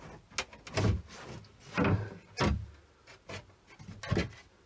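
Thin wooden tongue-and-groove panelling being prised and pulled off a cabinet frame: an irregular string of wooden knocks, cracks and creaks, the loudest about two seconds in.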